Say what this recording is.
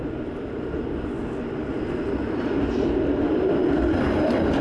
Sound effects > Vehicles
Tram00042540TramPassing
vehicle, city, field-recording, transportation, tram, winter, tramway